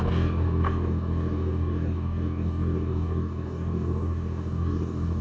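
A riverboat's engine running steadily at cruising speed, giving a low, even hum.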